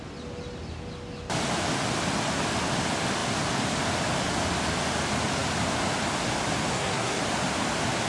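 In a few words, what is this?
waterfall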